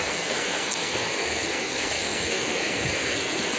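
Shallow river water running in a steady rush, with a brief splash right at the start as a stone is swished through the water to rinse it.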